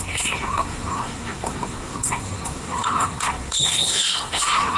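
Rosy-faced lovebirds chattering in short, scattered chirps, with two loud, high-pitched calls close together about four seconds in.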